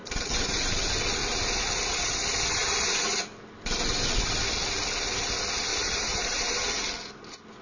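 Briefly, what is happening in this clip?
A hand-held turning tool cutting the rough outside of a very hard mastic wood blank spinning on a wood lathe: a loud, rasping hiss of shavings being cut.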